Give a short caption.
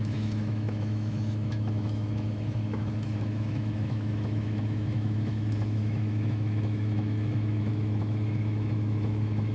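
Machine cutting grooved slate chips, running steadily with a loud low hum and a constant light crackle of cutting and chips dropping.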